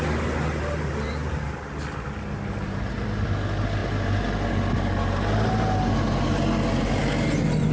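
Off-road vehicle engine running as it drives slowly over a rough dirt and mud track, with tyre and ground noise. It dips in loudness about one and a half seconds in and picks up again near the end.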